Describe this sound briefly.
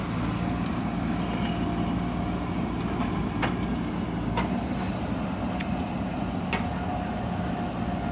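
JCB 3DX backhoe loader's diesel engine running steadily as the backhoe digs, with a faint higher whine that comes and goes and a few faint knocks.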